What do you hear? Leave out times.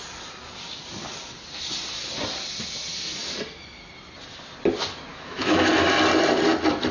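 Hand smoothing plane shaving a hardwood bed leg, its blade cutting with a rasping hiss on each stroke.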